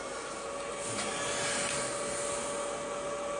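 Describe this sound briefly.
A steady machine hum: an even whirring noise with one held mid-pitched tone running through it.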